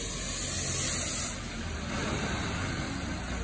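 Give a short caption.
Diesel bus engine running as the bus pulls in and passes close by, with the hiss of its tyres on the wet road.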